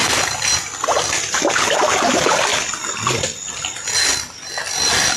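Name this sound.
fish splashing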